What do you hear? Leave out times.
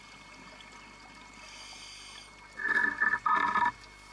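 Scuba diver's regulator exhaust underwater.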